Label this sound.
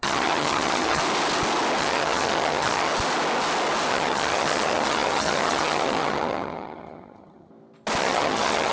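gunfire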